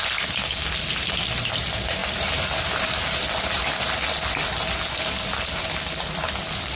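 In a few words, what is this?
frying food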